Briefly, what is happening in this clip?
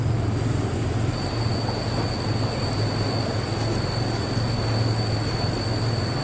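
Insects droning steadily in a high, continuous whine.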